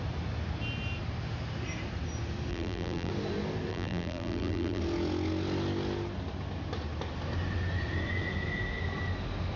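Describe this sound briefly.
Nepal Airlines Airbus A330's Rolls-Royce Trent 700 jet engines running at low thrust as the airliner rolls slowly on the runway: a steady rumble and rush of noise heard from a distance.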